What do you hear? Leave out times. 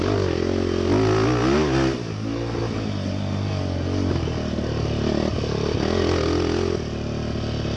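Off-road racing engine revving hard and rising and falling in pitch as it is ridden through the course, with brief drops as the throttle closes, and some clatter over the rough ground.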